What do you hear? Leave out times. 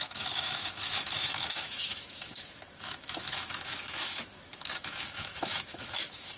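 Carpet knife blade drawn through thick leather.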